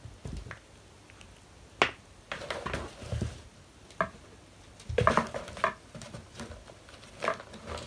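Scattered light knocks, scrapes and rustles as a kitten bats at and pushes a cardboard box across a wooden floor, with soft paw pats on the boards; the busiest stretch comes about four and a half to five and a half seconds in.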